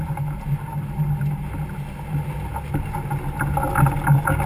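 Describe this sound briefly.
Water rushing along a sailboat's hull under sail, with wind on the microphone and occasional knocks from gear on deck.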